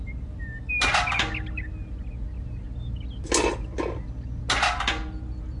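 Small tin pails set down one after another on a toy trailer's bed: light knocks with a brief ring about a second in, then two or three more between about three and a half and five seconds in.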